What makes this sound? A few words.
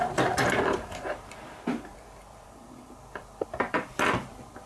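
construction toy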